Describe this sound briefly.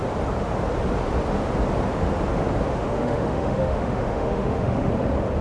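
Steady strong wind of a lake-effect blizzard blowing, with low wind rumble on the microphone.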